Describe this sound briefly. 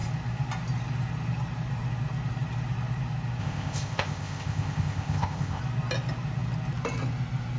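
Table-top automatic rotating kebab grill running with a steady low hum, with a few faint metallic clicks from the turning skewers.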